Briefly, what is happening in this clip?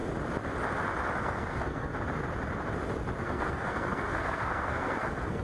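Wind and road noise from a 2015 Yamaha FZ-07 motorcycle riding at highway speed, picked up by a helmet-mounted camera.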